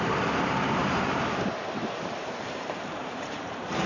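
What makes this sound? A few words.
traffic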